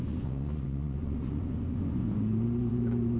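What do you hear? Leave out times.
Engine of an FJ40-based off-road buggy under way, revving up and easing off again and again.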